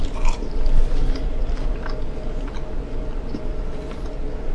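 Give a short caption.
A person chewing a fast-food meal close to the microphone, with scattered small crunches and mouth clicks. A faint steady hum runs underneath.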